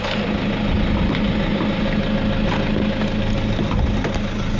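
An SUV's engine idling steadily, with a few faint clicks.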